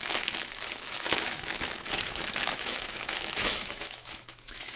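Plastic packaging crinkling in irregular crackles as a bundle of small bagged diamond-painting drills is handled and its clear plastic wrap pulled off.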